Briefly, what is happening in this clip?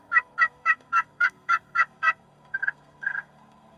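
Hen-turkey yelps made on a hunter's turkey call to draw in gobblers.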